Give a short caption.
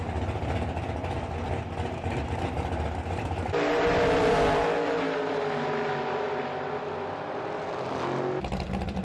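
Drag-race hot rod engines idling.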